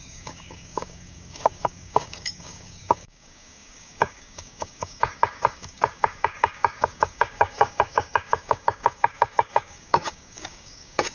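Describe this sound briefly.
A large kitchen knife chopping soft mashed vegetables on a wooden cutting board.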